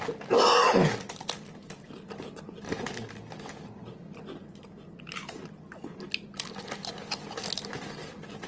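A person biting into regular-cut potato chips, with a loud crunch about half a second in, then chewing with quieter crackling crunches, and another bite near the end.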